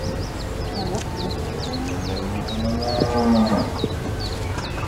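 A cow mooing once, one long call starting about two seconds in and loudest past the middle, over steady chirping of small birds in a farmyard.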